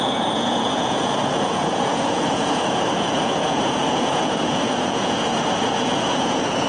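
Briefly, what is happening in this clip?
RegioTram light-rail vehicle rolling into the platform and braking to a stop.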